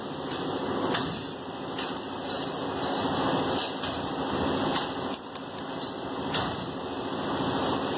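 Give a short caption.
A toothbrush scrubbing a flat metal embroidery-machine part in a tub of washing liquid. The brushing and sloshing run continuously, with many small clicks and scrapes of metal against the brush and the tub.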